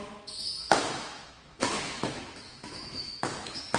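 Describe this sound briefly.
Badminton rally.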